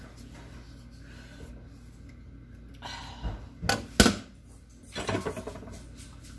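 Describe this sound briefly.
Dough being worked with a metal bench scraper on a silicone pastry mat: irregular scrapes and short knocks as the scraper lifts and folds the dough.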